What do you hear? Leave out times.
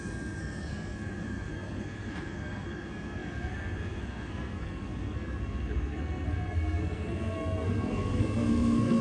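Queensland Rail suburban electric multiple-unit train moving along the platform, its motors whining in tones that glide up and down over a low rumble of wheels.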